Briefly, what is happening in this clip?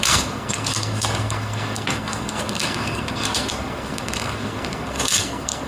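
Utility knife cutting a notch into thick, water-softened leather: scattered small clicks and scrapes of the blade.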